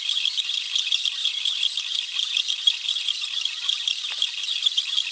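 Small CNC router spindle running at high speed while its fine bit carves a wooden board, a steady high-pitched whine with a faint gritty cutting noise.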